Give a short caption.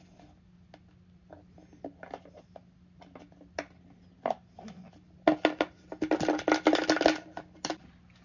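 Plastic chainsaw fuel tank and its lines being handled: scattered light clicks.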